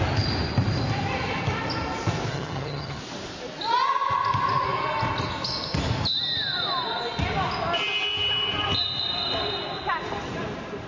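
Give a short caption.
Basketball bouncing on a wooden sports-hall floor during play, with players' voices calling across the court, all echoing in the large hall.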